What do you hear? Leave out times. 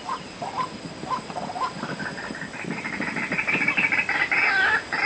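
White-breasted waterhen calling.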